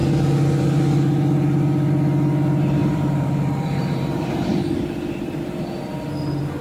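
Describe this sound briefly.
Steady mechanical drone of factory machinery, a constant hum with several steady pitches that shift slightly now and then.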